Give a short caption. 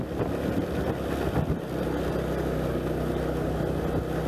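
Motorcycle engine running steadily while being ridden, with irregular knocks and rattles throughout.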